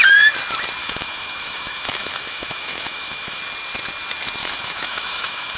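Hand-cranked Harbor Freight tubing roller squeaking as it rolls steel tubing: a few short squeals that slide up and down in pitch near the start, then faint irregular ticking and creaking as the crank keeps turning.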